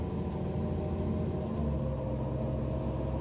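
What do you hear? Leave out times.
Heuliez GX127 bus heard from inside the cabin, engine and road noise running steadily.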